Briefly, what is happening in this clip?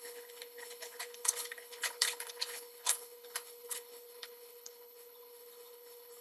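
Scattered bursts of small metallic clicks and clinks as a cast iron pipe fitting and hand tools are handled on a steel welding table and in a drill-press vise, over a steady faint hum.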